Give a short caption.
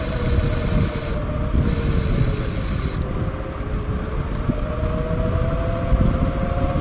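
Wind rushing over the microphone of a camera on a bicycle moving down a paved path, with a humming tone that slowly drifts up and down in pitch. A high hiss switches on and off several times.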